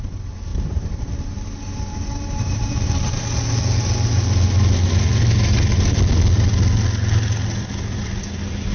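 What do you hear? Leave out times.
BNSF diesel freight locomotives passing close by under power.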